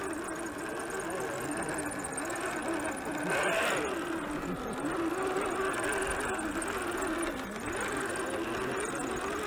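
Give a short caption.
Electric motor and gearbox of a radio-controlled scale crawler truck whining as it crawls over loose rocks, the pitch rising and falling with the throttle.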